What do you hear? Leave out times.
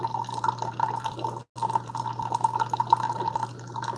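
Keurig K-Supreme Plus SMART single-serve coffee maker brewing.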